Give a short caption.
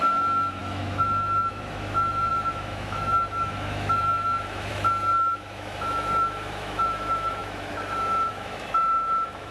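Laymor Sweepmaster 8C sweeper's Cummins diesel engine running.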